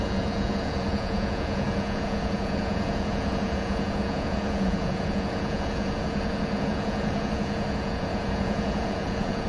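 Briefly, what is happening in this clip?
Budget clone hot air rework station blowing a steady stream of hot air at fan setting 3 and 380 °C, a steady hum and rush with two low steady tones. It is heating a phone's eMMC chip whose solder has not yet melted enough for the chip to move.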